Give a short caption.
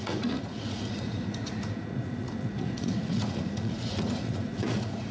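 A small robotic goalkeeper's motors whirring and humming as the arm moves back and forth, with a few sharp knocks of a rolled ball striking the wooden board and its walls.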